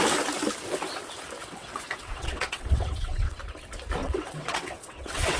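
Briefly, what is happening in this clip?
Water poured from a scoop over a person's head, splashing and dribbling down onto the ground.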